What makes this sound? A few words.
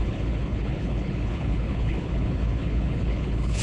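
truck engine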